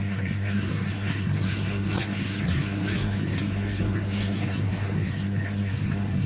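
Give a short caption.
Steady low electrical hum of an aquarium pump running.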